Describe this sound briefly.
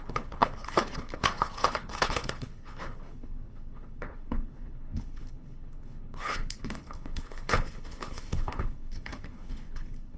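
Trading card box packaging being torn open and handled, with plastic wrap crinkling.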